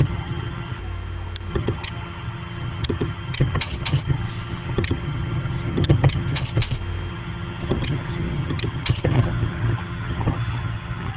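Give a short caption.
Computer keyboard typing in irregular clicks, some close together and some spaced apart, over a steady low hum.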